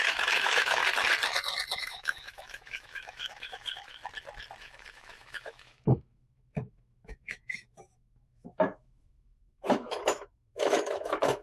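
Ice rattling hard inside a metal cocktail shaker as it is shaken for about six seconds, loudest at first and then tapering off. A few sharp knocks and clinks follow, and two short clattering bursts near the end.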